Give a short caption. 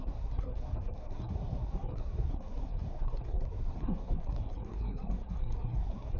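Steady low rumble of a car's engine and tyres on a snow- and slush-covered road, heard from inside the cabin.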